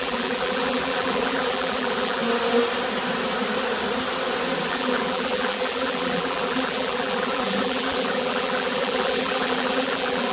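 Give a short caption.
Many honeybees buzzing at a crowded hive entrance, a dense steady hum of wingbeats from bees flying and milling in and out. The colony is in an agitated state that the beekeeper suspects may be robbing.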